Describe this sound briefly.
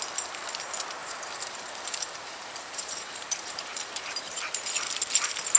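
Footsteps and dog paws crunching in fresh snow.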